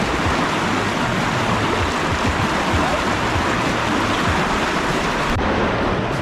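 Steady rush of river rapids: shallow whitewater running over rocks on the Huron River.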